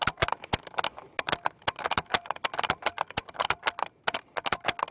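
Bolt of a No. 1 Mark III short magazine Lee-Enfield rifle worked rapidly, as in the Mad Minute rapid-fire drill, with no shots fired: a fast run of sharp metallic clicks and clacks as the bolt is cycled over and over.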